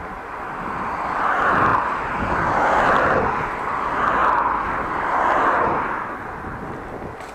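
Road traffic: several vehicles passing close by in quick succession. Their rushing noise swells for about five seconds, then fades.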